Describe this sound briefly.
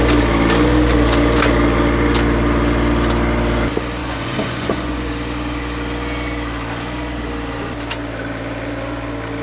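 John Deere 1025R sub-compact tractor's three-cylinder diesel engine running steadily as it works with the loader grapple.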